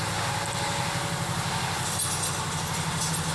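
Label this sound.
robot vacuum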